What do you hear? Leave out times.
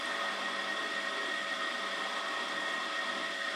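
Pillar drill's motor running at a constant speed with a steady whine, its small bit turning against a piece of iron clamped in a vise.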